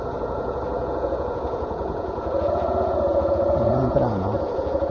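Motorcycle engine running steadily at low speed with an even low pulse, getting a little louder about halfway through.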